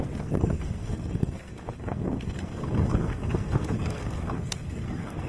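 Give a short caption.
Wind buffeting the action-camera microphone over the rumble of a Focus Jam2 e-mountain bike's tyres rolling down a dirt forest trail, with irregular knocks and rattles as the bike bumps over the rough ground.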